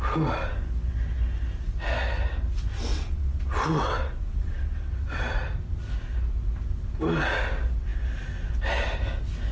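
A man breathing hard during a workout: forceful exhalations, some with a short grunt, coming about every second and a half over a low steady hum.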